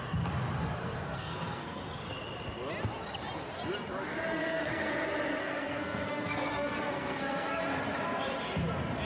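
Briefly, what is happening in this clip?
Badminton rally.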